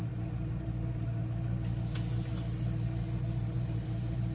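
Boat engine running steadily at trolling speed: an even, low-pitched hum that holds constant. A few light ticks come about two seconds in.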